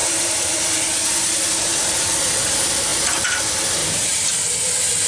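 Steam blower on a wood-fired vertical steam boiler: a jet of steam up the stack hissing loudly and steadily, drawing air up through the fire. A faint low tone runs under the hiss for about the first half.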